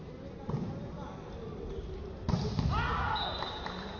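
Indoor volleyball rally: a sharp ball strike about two and a half seconds in, followed by players shouting, then a referee's whistle blowing a long steady note near the end to stop the rally.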